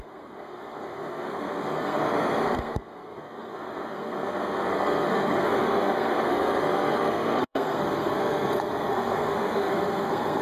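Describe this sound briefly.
Metal lathe running steadily as it turns a steel bar between centres.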